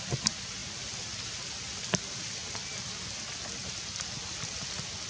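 Steady outdoor background hiss with a few faint, sharp clicks or snaps: two about half a second in and a louder one about two seconds in.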